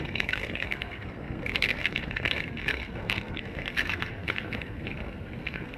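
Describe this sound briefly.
Onboard sound of a motorcycle ridden along a winding road: a steady rumble of engine and wind on the microphone, with a crackling, rasping noise that swells and fades in patches.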